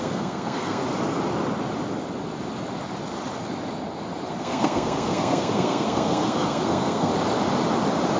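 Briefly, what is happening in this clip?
Ocean surf breaking and washing up on a sandy beach.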